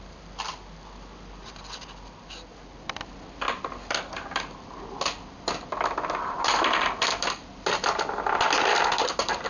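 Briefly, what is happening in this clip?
Balls of a large wooden rolling ball clock rolling along and dropping between its wooden rails.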